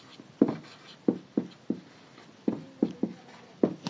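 Marker pen writing on a whiteboard: about ten short, uneven strokes as a word is written out.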